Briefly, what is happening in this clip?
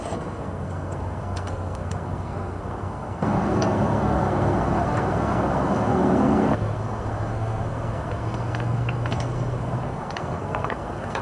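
Light metal clicks and taps of a brass hand air pump's rods, wooden handle and fittings being handled and fitted together, over a steady low hum.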